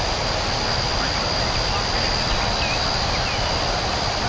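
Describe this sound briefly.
Outdoor ambience.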